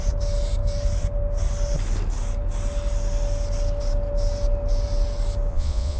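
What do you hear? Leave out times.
Aerosol spray-paint can hissing in short strokes broken by brief pauses, as white lettering is sprayed onto a wall. A steady low rumble and a faint constant hum run underneath.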